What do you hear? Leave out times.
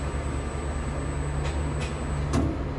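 Steady low machinery hum of a tower crane heard from its operator's cab during a lift, with a few sharp clicks.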